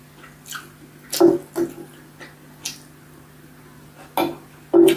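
A person eating noodles: a few short, wet slurping and chewing sounds, the loudest about one and a half seconds in.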